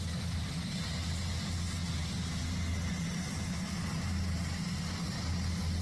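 Embraer A-29 Super Tucano turboprops running on the ground, propellers turning: a steady low hum with an even hiss over it.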